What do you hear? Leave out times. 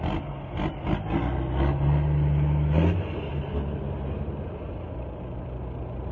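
Truck engine running steadily.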